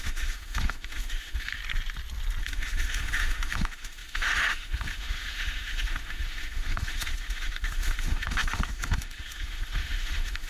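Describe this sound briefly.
Rigid 1990 Peugeot Hurricane mountain bike ridden fast on dirt singletrack, its Michelin Wild Gripper tyres running over the trail. There is a steady low wind rumble on the microphone, with frequent irregular knocks and rattles as the unsuspended bike hits bumps.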